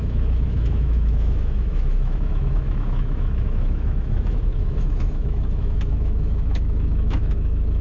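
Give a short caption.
Engine of a Volkswagen T3 van idling steadily just after a cold start, heard from inside the cab, with a few faint clicks.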